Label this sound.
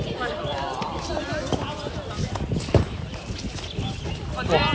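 ball impact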